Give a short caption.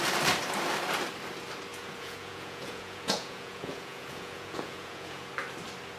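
Scattered sharp knocks of handling work.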